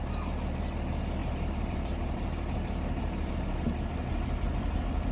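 Heavy diesel engine of road-building machinery running steadily at low speed, an even low drone.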